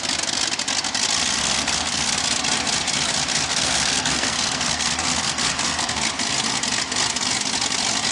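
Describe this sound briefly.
Supercharged V8 racing engine of a tractor-pulling machine idling roughly and loudly.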